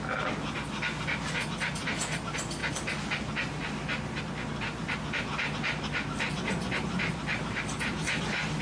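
Small white dog panting quickly, about three short breaths a second.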